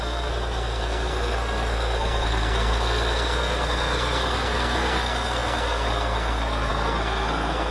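A 6x6 wrecker truck's engine running as the truck drives slowly up to and past close by, a steady low engine note that grows louder as it nears.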